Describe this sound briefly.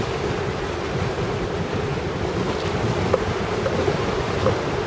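Rough sea in storm swell: big waves and surf washing and breaking steadily, with wind buffeting the microphone. The heavy surf is raised by a typhoon's outer circulation.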